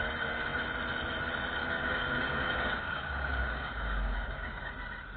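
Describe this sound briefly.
Small moped engine running steadily under way, with wind rumbling on the microphone.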